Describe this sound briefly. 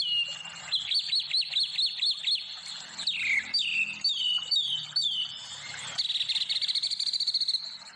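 Small songbirds singing a fast, harsh medley.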